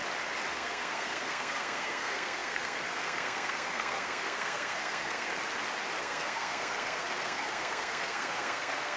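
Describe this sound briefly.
Large concert-hall audience applauding, a dense, steady clapping that holds at one level throughout.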